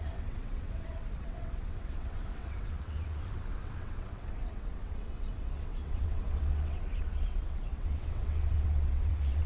Lufeng Rd., 田尾鄉陸豐村 - in the roadside
Traffic sound, sound of the birds
Tianwei Township, Changhua County, Taiwan, 6 April 2017